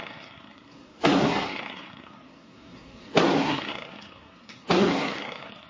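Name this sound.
pistol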